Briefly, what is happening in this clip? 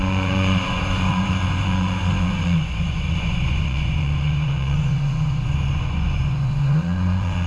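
Kawasaki Ultra 150 jet ski's three-cylinder two-stroke engine running on the water, its pitch falling and rising several times as the throttle is eased off and opened again.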